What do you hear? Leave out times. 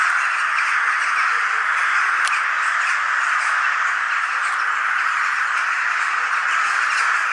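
A large flock of crows cawing together as they gather in the treetops, a dense, unbroken chorus of overlapping calls.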